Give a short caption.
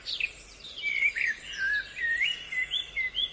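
Birds chirping and singing: rapid high twittering in bouts.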